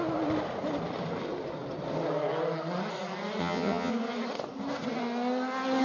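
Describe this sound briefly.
Rally car engines revving hard at speed, the pitch rising and falling repeatedly with gear changes and lifts off the throttle.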